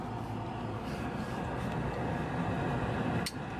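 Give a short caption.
Freshly rebuilt heater blower motor of a 1968 MGC running and blowing air, a steady whirring rush with no scraping or rubbing from the fan.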